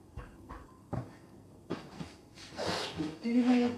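Banana pieces dropped by hand into a glass blender jar, making a few separate soft knocks, then a short stretch of handling noise. Near the end comes a brief voice-like sound, the loudest part.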